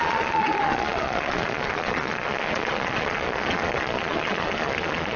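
Spectators in a large hall applauding a kendo point as the referees' flags go up. A fighter's long kiai shout falls in pitch and ends about half a second in, and the clapping carries on after it.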